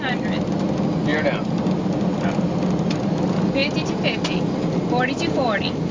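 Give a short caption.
Steady cabin noise inside the Space Shuttle Columbia's flight deck during the final descent to the runway: a continuous hum and rush.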